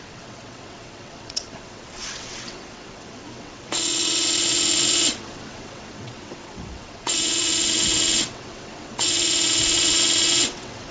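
AC 220 V universal motor running on DC, switched on and off three times in short runs of one to one and a half seconds, each a steady buzzing whine that grows a little louder as it spins up, then cuts off sharply. A single sharp click comes about one and a half seconds in.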